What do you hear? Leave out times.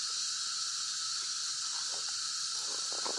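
Wood campfire crackling with scattered small pops, over a steady high hiss in several bands.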